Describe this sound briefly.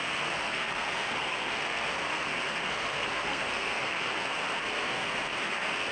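Heavy rain falling steadily on tree leaves, roofs and grass: a dense, even hiss with no single drops standing out.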